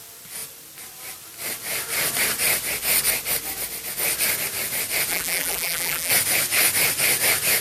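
Graphite pencil scratching on paper in quick back-and-forth shading strokes. It is faint and sparse at first, then becomes a steady, rapid scratching about one and a half seconds in.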